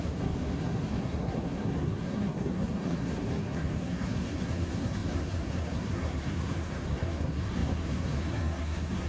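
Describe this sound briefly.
Freight train of tank cars and covered hoppers rolling past at close range: a steady, loud rumble of steel wheels on the rails with clickety-clack over the rail joints.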